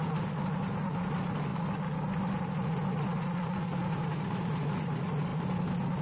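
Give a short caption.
Loud, dense din of a packed festival crowd, with a fast, steady beat of regular strokes running through it without a break.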